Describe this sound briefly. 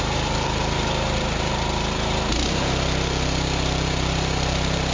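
New 16 hp PowerMax small engine running steadily and fast, at about 4,000 rpm against its 3,600 rpm maximum: its governor is set too fast as it came out of the box.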